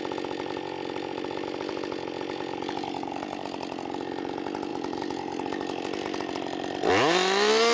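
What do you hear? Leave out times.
Two-stroke chainsaw at full throttle, slicing thin discs off an upright log.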